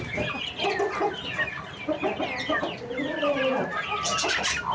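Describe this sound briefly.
A flock of chickens clucking and chattering continuously in a coop.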